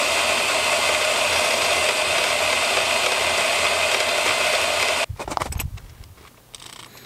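Harbor Freight handheld saw mounted as a table saw, its motor and thin blade running steadily while cutting a small metal part. The sound cuts off suddenly about five seconds in, leaving only a few faint clicks.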